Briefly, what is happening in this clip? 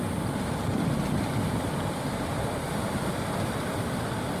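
Strong wind buffeting the microphone in uneven gusts over the steady wash of surf.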